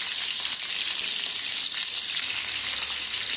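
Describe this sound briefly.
A metal spatula scrapes and clicks against an aluminium karahi as fried onions are stirred in oil.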